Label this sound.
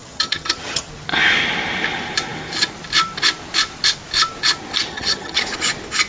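nut threading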